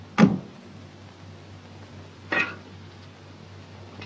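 Two soft, shuffling footsteps on a concrete floor, about two seconds apart, over the faint steady hiss and hum of an old film soundtrack.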